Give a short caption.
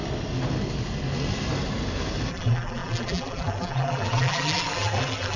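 An engine running and revving.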